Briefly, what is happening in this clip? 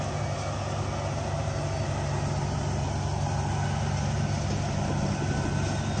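Kubota rice combine harvester's diesel engine running steadily as the tracked machine crawls through deep mud, a continuous low drone.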